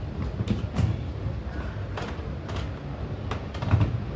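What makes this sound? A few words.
computer handling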